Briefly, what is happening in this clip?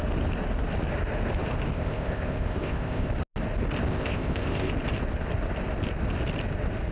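Honda CB500X parallel-twin motorcycle engine running steadily at freeway speed, under heavy wind noise on the action-camera microphone.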